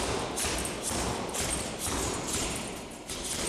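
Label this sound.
punching bag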